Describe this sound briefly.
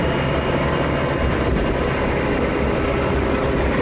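Scania CN230UB single-deck bus heard from inside the saloon, its diesel engine droning loudly with road noise.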